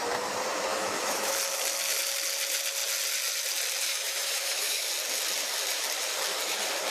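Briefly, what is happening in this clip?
VITEK VT-1835 bagless cyclone canister vacuum cleaner switched on.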